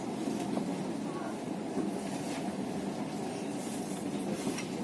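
Steady rumble of a passenger train rolling along the track, heard from inside the carriage.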